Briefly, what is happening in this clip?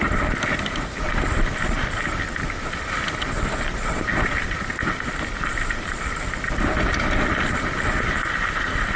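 Mountain bike being ridden over a rough dirt track: tyre and trail noise with frequent rattling knocks and clicks from bumps, over a steady high buzz.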